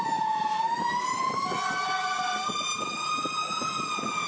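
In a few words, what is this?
fire truck siren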